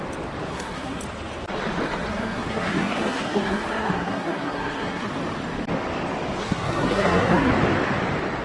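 Surf washing onto a sandy beach, mixed with wind on the microphone, as a steady rushing noise that swells about two and a half seconds in and again, louder, near the end.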